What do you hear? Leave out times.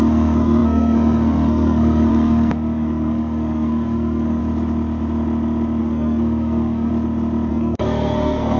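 Small outboard motor pushing a loaded canoe at steady cruising speed: a steady engine drone.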